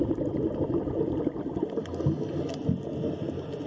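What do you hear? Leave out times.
Underwater sound of dense gurgling and bubbling water with a few sharp clicks.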